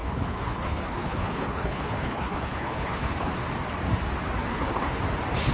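City street ambience: a steady low rumble of road traffic, with a brief hiss near the end.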